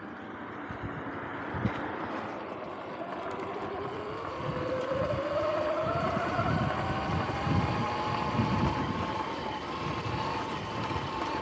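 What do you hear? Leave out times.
Sur-Ron X electric dirt bike under way.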